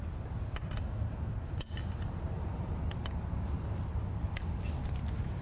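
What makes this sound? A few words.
wrench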